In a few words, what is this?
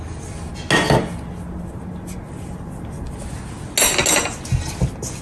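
flour sifter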